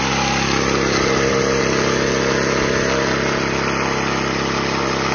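Ryobi cordless battery tyre inflator running, a steady hum of unchanging pitch, as it pumps air into a UTV tyre to top it off.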